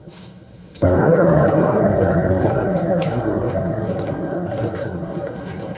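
A single deep gong stroke about a second in, ringing with many overtones and slowly dying away.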